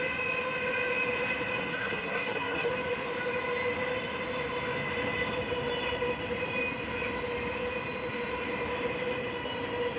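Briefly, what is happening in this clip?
Double-stack intermodal container cars of a freight train rolling past: a steady rumble of steel wheels on rail, with a high-pitched ringing tone held at one pitch throughout.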